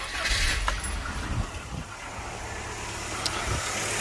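A Rover's engine being started: it fires up with a loud low rumble in the first second or two, then settles into a steady idle. A short thump near the end.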